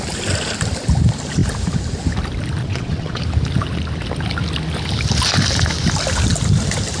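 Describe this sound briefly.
Wind rumbling on the microphone, with small waves lapping at a rocky lake shore. A few sudden louder bursts stand out.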